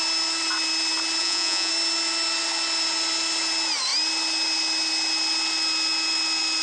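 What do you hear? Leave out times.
Power drill spinning a 3D-printed centrifugal water pump at about 2000 RPM, a steady motor whine.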